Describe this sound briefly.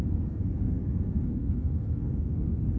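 Cabin noise of an Airbus A320-family jet on final approach with flaps extended: a steady, loud low rumble of airflow and engines.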